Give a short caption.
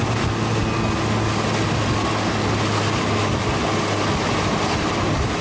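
Engine of a motor launch running with a steady low hum, heard from on board, with wind noise on the microphone and water rushing past the hull.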